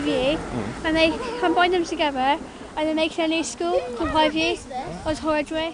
Efford Walk Two: Talking about High View - Talking about High View